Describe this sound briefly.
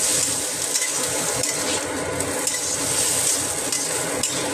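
Metal spatula stirring and scraping celery and cashew nuts in a wok, with sizzling and repeated clinks against the pan. A steady mechanical hum runs underneath.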